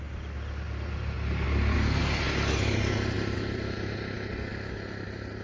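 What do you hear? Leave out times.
A road vehicle passes close by.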